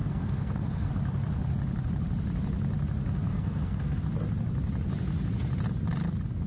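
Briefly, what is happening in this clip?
Motorcycle engines running at a low, steady rumble in a slow-moving queue of bikes.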